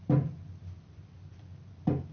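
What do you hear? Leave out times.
Garrard Z2000B automatic turntable's mechanism cycling after the record is stopped.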